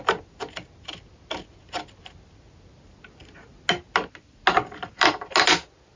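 Wooden toy wrench turning a wooden bolt in a vintage LEGO wooden toolbox: a run of light wooden clicks and ticks. About three and a half to five and a half seconds in comes a cluster of louder wooden clacks and knocks as the pieces in the box are handled.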